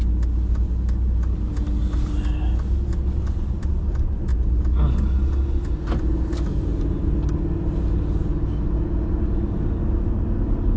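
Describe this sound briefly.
Car cabin road noise: a steady low rumble of engine and tyres as the car pulls away from a traffic light and drives on.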